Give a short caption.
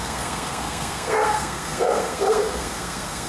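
A dog barking: four short barks.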